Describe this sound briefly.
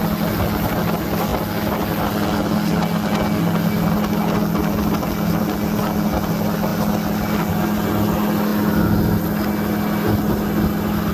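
Light aircraft's engine and propeller running steadily in cruising flight, heard from on board as an even drone.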